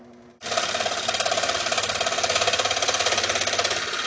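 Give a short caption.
Ryobi 16-inch variable-speed scroll saw running, its reciprocating blade cutting thin sheet stock into batarang shapes: a steady, loud buzz with a constant low hum.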